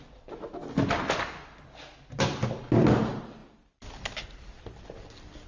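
Plastic ballot box set down on a wooden table and emptied, with a few knocks and thumps, the loudest about two and a half seconds in, followed by the light rustle of ballot papers being handled.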